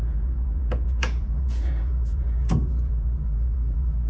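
Turn-signal flasher clicking slowly, a sharp click about every second and a half, with a few lighter clicks between, over a steady low hum. The slow rate comes from only one bulb being wired on that side.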